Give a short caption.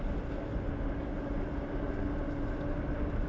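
Electric bike riding at speed: wind rushing over the microphone with tyre noise on wet pavement, and a faint motor whine that climbs slowly in pitch as the bike gains speed.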